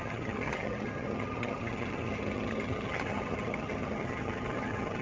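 Steady noise inside a moving car's cabin, with a low hum that shifts in pitch every second or so and a few faint ticks.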